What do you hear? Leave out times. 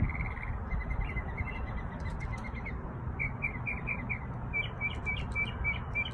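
Backyard songbirds singing.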